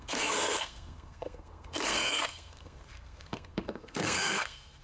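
Milwaukee M12 cordless impact driver spinning out T25 Torx screws from the variable valve timing actuators, in three short bursts of about half a second each.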